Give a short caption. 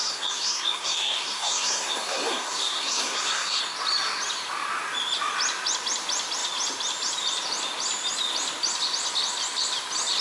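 Wild birds calling.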